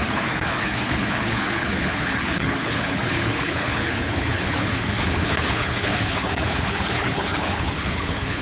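GREENMAX A-C300 EPS foam densifier line running, its conveyor carrying loose styrofoam into the crusher: a loud, steady machine noise with a low hum beneath.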